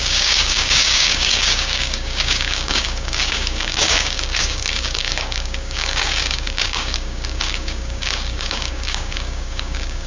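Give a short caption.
Broken glass shards crunching and clinking under bare feet as a person steps and shifts weight on a pile of glass.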